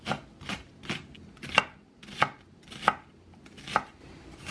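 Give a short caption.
Kitchen knife chopping vegetables (eggplant, green onion and onion) on a wooden cutting board.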